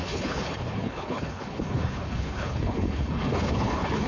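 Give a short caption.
Passenger train running, heard from aboard a carriage: a steady rumble with irregular knocks of the wheels on the track.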